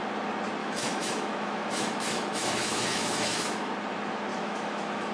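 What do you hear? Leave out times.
Stick welder arc on mild steel: several short crackling bursts as the arc is struck and broken.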